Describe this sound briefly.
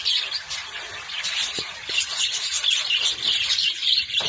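A flock of lovebirds chattering in dense, high, continuous chirps.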